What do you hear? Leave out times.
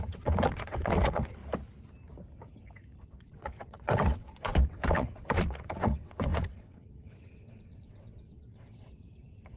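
A muskie thrashing and being handled on a wooden measuring board on a boat deck, making clusters of knocks and slaps.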